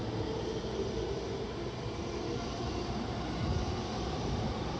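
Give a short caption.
JR Chūō-Sōbu Line local electric train (E231 series) pulling out of the station. Its traction-motor whine rises in pitch as it picks up speed.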